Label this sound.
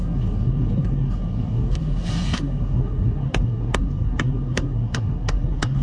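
reciprocating saw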